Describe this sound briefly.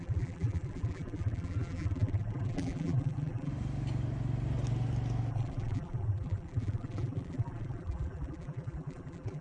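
Container freight train wagons rolling past on the rails, a steady rumble and clatter of wheels on track.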